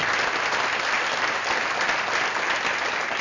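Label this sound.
applause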